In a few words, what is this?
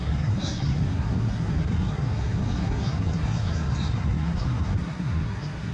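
wind, birds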